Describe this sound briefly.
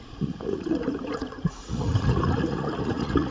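Scuba diver breathing through a regulator underwater: a long rumble of exhaled bubbles.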